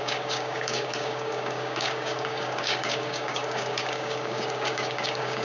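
Thick coconut-milk panang curry simmering in a pan: faint, irregular bubbling pops and clicks as a wooden spatula stirs it, over a steady faint hum.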